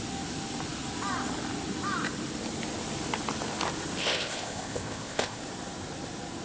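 Handheld camera being swung and carried along a path, with handling rustle and several sharp clicks and knocks between three and five seconds in. Two short high chirping calls come about one and two seconds in.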